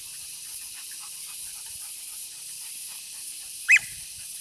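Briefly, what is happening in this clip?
Dog barking.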